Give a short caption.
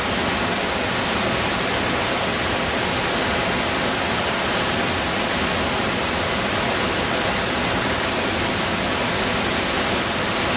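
La Fortuna Waterfall's loud, steady rush of falling water.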